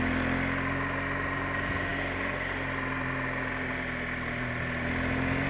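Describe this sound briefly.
Motorcycle engine running under way, its pitch rising and falling as the throttle opens and closes.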